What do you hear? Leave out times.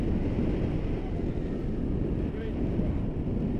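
Wind buffeting a handheld action camera's microphone in paraglider flight: a steady, deep rush of airflow noise with no breaks.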